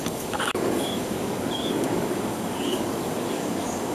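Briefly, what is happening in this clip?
Outdoor forest ambience with small birds chirping.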